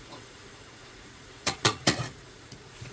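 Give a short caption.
Wooden spatula stirring fish cakes and onions in sauce in a nonstick wok.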